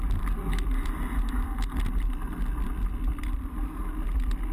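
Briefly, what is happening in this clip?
Mountain bike ridden along a cross-country trail, heard through the GoPro Hero4 Black's microphone: steady wind rumble on the microphone under tyre noise, with frequent small clicks and rattles of the bike over rough ground.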